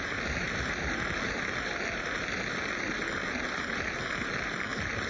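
Studio audience applauding, a steady even wash of clapping that holds at one level throughout.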